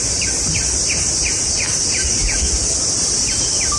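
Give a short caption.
Forest ambience: a steady, high-pitched drone of insects.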